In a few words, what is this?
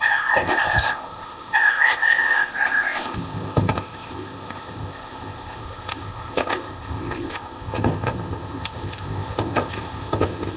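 faucet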